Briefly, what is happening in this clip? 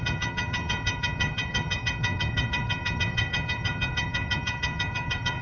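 Vintage mechanical railroad-crossing bell ringing fast and without pause, in rapid even strokes. It is the warning that the crossing is active while a freight train occupies it. A low rumble runs underneath.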